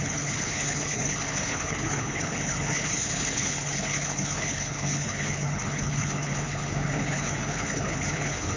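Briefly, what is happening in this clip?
ODB 650 trailer-mounted leaf vacuum running steadily at working speed, its engine-driven fan pulling raked leaves up the wide intake hose: a constant low hum under a rushing hiss.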